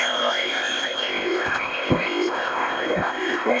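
Arena crowd yelling and shouting, many voices overlapping. A long, steady, high whistle sounds over them for about the first second.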